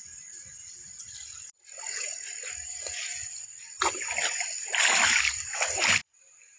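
Domestic geese wading through a shallow stream, water splashing and sloshing around them, loudest in the second half and cutting off abruptly near the end.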